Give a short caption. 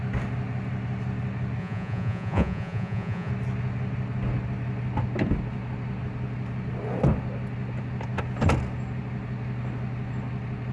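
Steady low mechanical hum.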